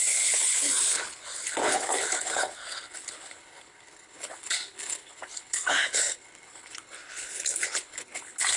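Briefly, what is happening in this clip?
Cloth rubbing and rustling close against a phone's microphone as the phone is handled.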